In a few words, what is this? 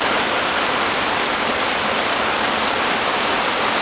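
rain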